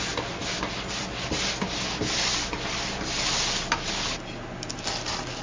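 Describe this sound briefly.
Mop rubbing on a wooden kitchen floor. It starts as a steady scrubbing.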